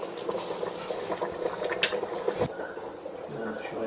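Ginger, pineapple and grapefruit marmalade bubbling as it simmers in a pot on the stove, with one sharp click about halfway through.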